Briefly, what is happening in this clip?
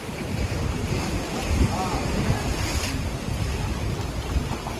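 Wind buffeting the microphone over the wash of sea waves against the rocks, a steady rumbling hiss.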